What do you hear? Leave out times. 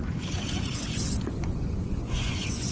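Wind rumbling on the microphone.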